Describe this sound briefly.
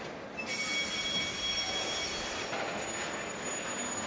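Loaded oil tank wagons rolling slowly past, their steel wheels squealing in several high steady tones that fade in and out, over a rumble with occasional knocks from the wheels on the track.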